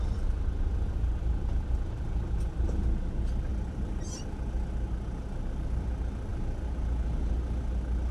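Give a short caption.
Slow, heavy road traffic of container trucks and cars heard from inside a car: a steady low rumble of engines and tyres.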